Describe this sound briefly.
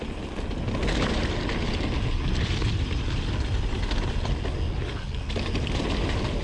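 Riding noise from an Intense Sniper T Pro mountain bike on a trail: wind rumbling over the action camera's microphone, tyres rolling, and scattered clicks and rattles from the bike.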